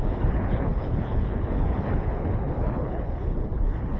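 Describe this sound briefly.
Steady wind rumble on the microphone of a camera mounted on a paraglider in flight, loud and heaviest in the low end, as air rushes past during the glide.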